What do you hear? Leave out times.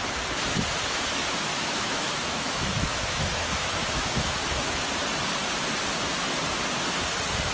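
A partly frozen waterfall, its column of water still running through an ice-covered cliff and pouring steadily. It makes a constant rush of falling water with uneven low rumbling underneath.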